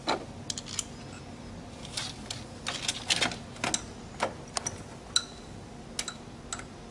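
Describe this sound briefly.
Hand ratchet wrench clicking in quick runs of strokes as a mounting bolt is turned. A faint steady hum runs underneath.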